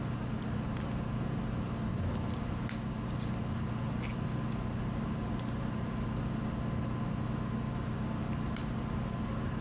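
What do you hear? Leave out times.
3D-printed plastic FlexMesh pieces being snapped together by hand.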